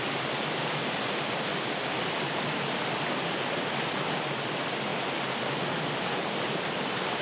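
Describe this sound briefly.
Mountain stream rushing over rocks in small cascades into a pool: a loud, steady white-water roar.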